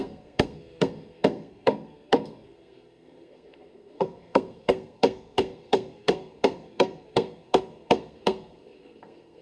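Hammer driving nails into wood framing: a run of about six even blows, a pause of nearly two seconds, then about a dozen more at a little over two blows a second, each with a short ring.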